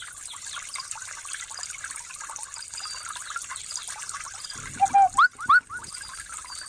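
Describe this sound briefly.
A person imitating a Tanzanian bird's call.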